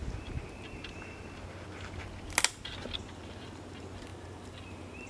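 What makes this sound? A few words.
camera shutter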